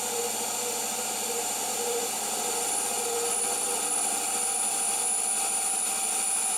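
Emco Unimat SL mini lathe running with a steady whine while a turning tool faces the back of a small aluminium wheel.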